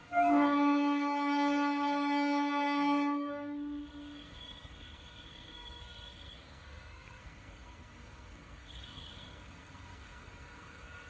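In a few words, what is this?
electric train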